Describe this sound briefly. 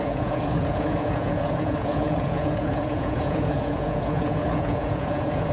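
Classic cars and hot rods idling past at a crawl one after another, their engines giving a steady low exhaust rumble with no revving.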